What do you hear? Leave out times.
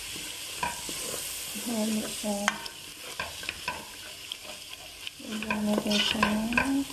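Plastic spatula stirring a thick, sizzling tomato paste sauce in a stainless steel pot.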